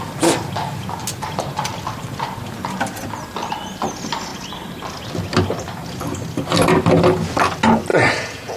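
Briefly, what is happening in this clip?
A run of irregular sharp clicks and knocks.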